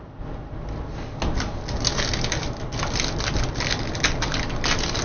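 Wrapper of a trading card pack crinkling and tearing as it is opened by hand, a quick irregular run of crackles starting about a second in.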